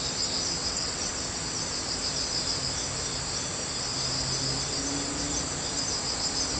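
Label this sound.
insects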